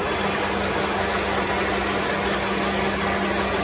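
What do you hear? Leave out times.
Metal lathe running steadily, its gears and drive giving a mechanical rattle, while a long gun drill bores into a spinning UHMW plastic bar and throws off stringy chips.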